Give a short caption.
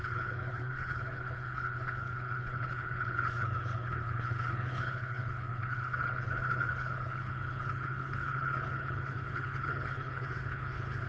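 Snowmobile engine running at a steady cruising speed.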